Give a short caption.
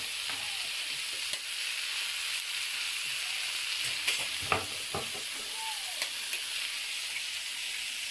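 Potatoes and onion sizzling steadily in an oiled frying pan, with scattered sharp clicks of a fork against a ceramic bowl as eggs are beaten.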